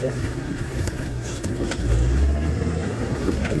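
Off-road safari vehicle's engine running under load as it pushes through bush, louder about halfway through, with scattered knocks and scrapes from branches and the vehicle body.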